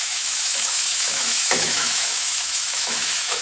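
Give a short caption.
Tofu cubes and aromatics sizzling in hot oil in a non-stick wok while being stirred with a spatula.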